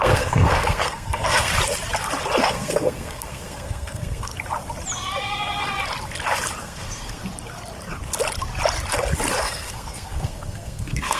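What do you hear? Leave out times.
Water splashing and sloshing irregularly as a man swims through a fast-flowing river, pushing a bamboo pole along.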